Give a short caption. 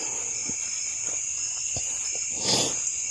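Steady high-pitched insect chorus trilling without a break.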